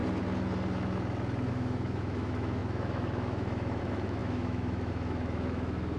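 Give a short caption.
Riding lawn mower engine running loud and steady at a constant speed while mowing grass.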